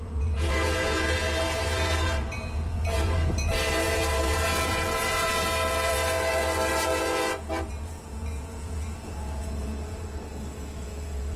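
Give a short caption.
CSX freight diesel locomotives sounding their air horn, a chord of several tones, in the crossing pattern.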